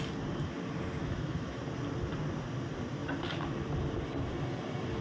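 Steady low fan-like hum of the room, with a few short light clicks as multimeter probe tips touch the laptop motherboard, one just after the start and a couple about three and a half seconds in.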